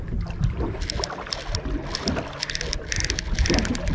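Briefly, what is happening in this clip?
Water slapping and lapping against a small boat's hull in quick, irregular ticks, over a faint low hum that comes and goes.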